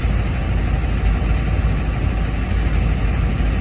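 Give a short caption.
Freight train cars rolling past at a grade crossing, a steady rumble of wheels on rail.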